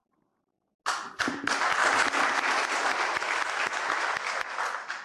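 An audience breaks into applause after about a second and a half of silence. The clapping holds steady for about four seconds and dies away near the end.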